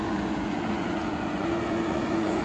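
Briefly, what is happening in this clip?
Diesel engines of a JCB 3DX backhoe loader and a farm tractor running steadily as the tractor backs its trolley up beside the loader.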